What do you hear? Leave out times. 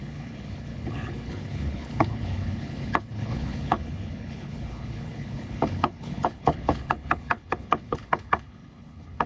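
Cleaver chopping braised pork carnitas, skin and offal on a plastic cutting board.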